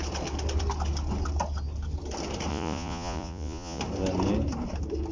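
Domestic pigeons cooing, a few low rolling coos mostly past the middle, over a steady low hum.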